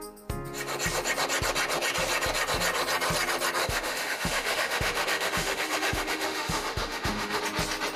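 Flat hand file rasping along the edge of a small steel blade in repeated strokes, starting about half a second in.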